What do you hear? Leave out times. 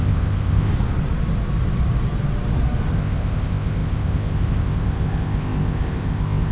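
In-cabin running noise of a Bangkok MRT Yellow Line monorail train (Innovia Monorail 300, rubber tyres on a concrete guideway) under way.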